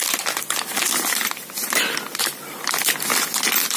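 Clear plastic parts bag crinkling irregularly as it is handled and turned in the hand.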